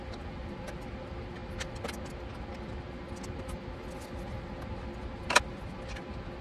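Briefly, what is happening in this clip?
Scattered sharp clicks and knocks of hard resin statue parts being handled and fitted together on their pegs and magnets, over a steady background hum.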